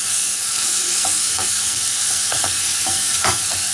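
Sausage, onion and mushrooms sizzling steadily in a frying pan while being stirred with a wooden spoon. The spoon knocks against the pan a few times, loudest about three and a half seconds in.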